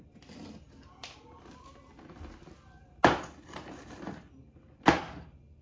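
Two sharp knocks, about two seconds apart.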